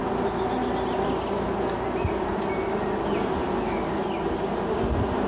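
Many honey bees buzzing at the entrance of a hive, a steady hum of wingbeats from bees landing and taking off.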